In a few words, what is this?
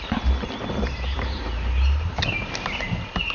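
bird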